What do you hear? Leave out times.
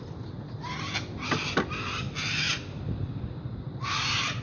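Yellow-crested cockatoo screeching in flight.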